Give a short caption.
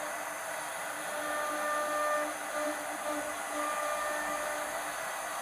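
Multi-spindle CNC router carving relief panels in wood: the spindles run with a steady whine while the carving bits cut, adding a rough cutting noise.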